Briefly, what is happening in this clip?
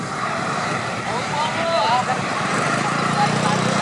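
Boeing 737-800 airliner on landing approach, its CFM56 jet engines passing overhead.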